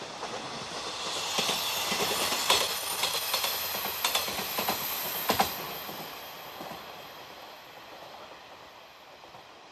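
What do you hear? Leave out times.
Seto-Ohashi Anpanman Torokko train passing on the line: wheels clacking over rail joints.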